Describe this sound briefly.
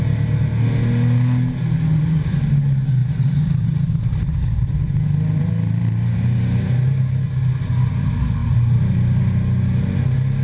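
2003 Nissan 350Z's 3.5-litre V6 engine heard from inside the cabin, driven hard on a race track, its pitch climbing under acceleration and dropping back several times at gear changes and lifts.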